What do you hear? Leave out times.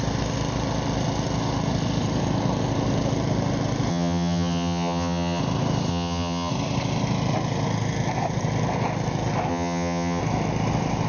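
A small engine running steadily at an even level, with a constant low hum.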